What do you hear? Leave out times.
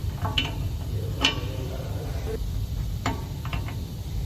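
Metal tools clinking as a socket and breaker bar are fitted onto an exhaust NOx sensor: a scatter of sharp taps.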